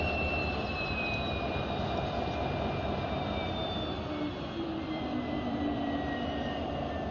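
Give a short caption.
EMD WDP-4D diesel locomotive's two-stroke V16 engine running just after start-up.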